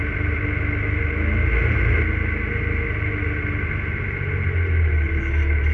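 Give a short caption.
New Holland T6050 tractor engine running steadily while pulling a plough, heard from inside the cab, with a constant high whine over a deep low rumble.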